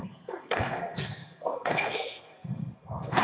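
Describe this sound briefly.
Squash rally.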